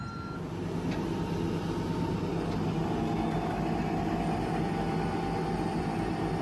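Flatbed tow truck running steadily with a low hum while its tilted bed is worked to unload a van, after a brief reversing beep at the start.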